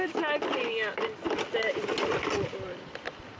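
High-pitched young voices talking and calling out indistinctly, with a few sharp clicks among them; it quietens near the end.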